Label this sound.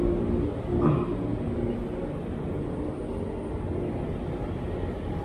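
rumble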